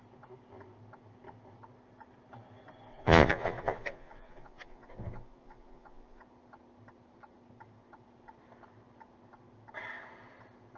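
A sudden loud bang with a few quick rattling knocks after it, heard from inside the car cabin: another vehicle striking the car. Under it, a steady ticking of about two to three ticks a second, like a running turn signal.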